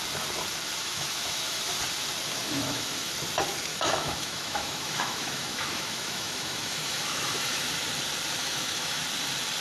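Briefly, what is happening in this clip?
Shrimp frying in oil in a wok on a gas burner.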